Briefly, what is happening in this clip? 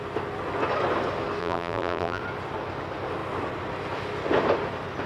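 Hydraulic excavator demolishing a brick school building: its engine runs continuously under irregular clanks and crashes of breaking masonry and timber.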